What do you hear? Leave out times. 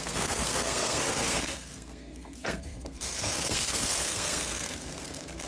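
Brown paper bag and wrapping crinkling and rustling as they are handled.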